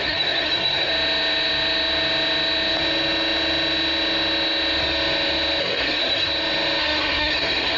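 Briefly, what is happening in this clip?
Electric RC helicopter's motor, gears and rotor running with a steady, many-toned whine, close to the onboard camera.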